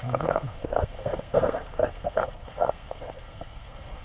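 Close handling knocks as the camera settles on the ice, then footsteps on snow-covered ice, roughly two or three steps a second, growing fainter as the walker moves away. They die out after about three seconds.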